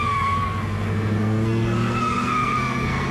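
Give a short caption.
Car engine revving up, rising in pitch, with tyres squealing in two wavering bursts.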